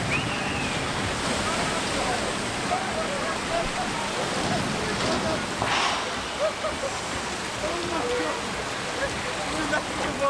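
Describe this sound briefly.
Water of a log flume ride rushing and splashing in a steady wash.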